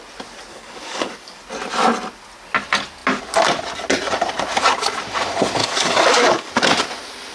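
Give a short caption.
Hand work with tools and parts under a car bonnet.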